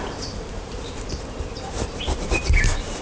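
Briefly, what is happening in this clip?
Round needle file rasping in short strokes along the grooves of a thin translucent lure fin.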